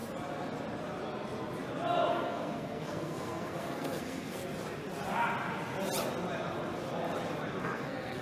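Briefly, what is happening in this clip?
Indistinct voices calling out now and then over the steady background noise of a large hall, with a few brief knocks.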